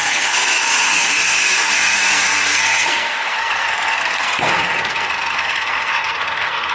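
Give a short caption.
Angle grinder with an abrasive disc grinding through the steel of a trailer frame, a loud harsh hiss.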